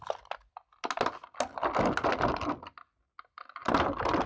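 Stiff clear plastic figure packaging crackling and crinkling as it is handled: a sharp snap at the start, then two longer stretches of crackling, one about a second in and one near the end.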